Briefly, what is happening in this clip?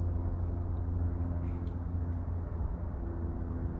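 A steady low mechanical drone, like a distant engine, with a humming pitch.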